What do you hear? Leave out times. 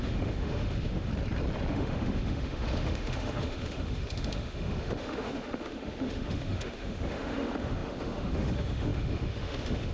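Mountain bike riding on a trail: wind buffeting the microphone over the rumble of tyres rolling on rough ground, with scattered clicks and rattles from the bike.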